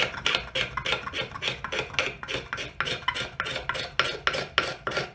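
Wooden axe handle being scraped with a hand scraper in quick, even back-and-forth strokes, about five a second. A little wood at a time is taken off the handle's top end below the line, fitting it to the axe head's eye.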